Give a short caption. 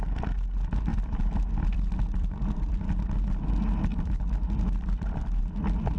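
Mountain bike riding fast down a dirt trail: a steady rumble of wind buffeting the microphone and tyres on the ground, with frequent rattles and knocks from the bike over bumps.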